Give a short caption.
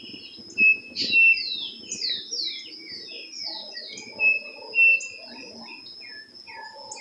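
Striped cuckoo, the bird called yasy yateré, whistling.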